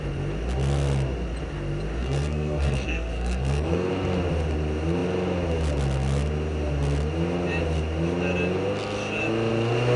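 Opel Astra OPC rally car's four-cylinder engine, heard from inside the cabin, revved up and down over and over, about once a second, while the car waits at the stage start for the countdown. A few sharp clicks sound over the engine.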